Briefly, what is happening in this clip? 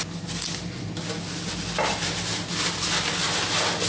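Okra pods being rubbed with toilet paper in a coarse sieve to strip off their fine spines: a soft, steady rubbing and scraping, with a couple of faint clicks.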